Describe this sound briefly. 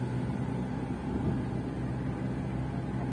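Motor vehicle engine running steadily, heard while driving.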